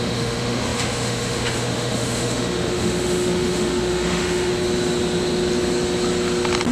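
Steady mechanical hum and hiss of machinery in a plant equipment room, with a couple of faint steady tones. About six and a half seconds in it cuts off abruptly and a different, lower steady hum takes over.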